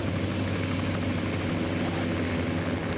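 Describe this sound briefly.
Yakovlev aerobatic plane's M-14P nine-cylinder radial engine idling as it sits and taxis slowly, with the propeller turning.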